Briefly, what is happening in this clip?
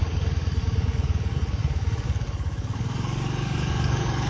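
Motor scooter engine running steadily as the scooter rides along a dirt road, heard close up.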